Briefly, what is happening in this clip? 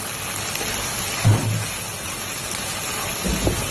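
Minced meat, sausage and carrot frying in a wok with a steady sizzle, while a wooden spatula stirs and scrapes through it, with a few sharper knocks against the pan.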